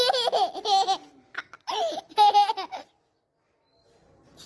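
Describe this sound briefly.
Young girl laughing in three bursts, high-pitched and shaky.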